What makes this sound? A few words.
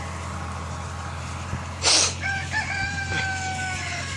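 rooster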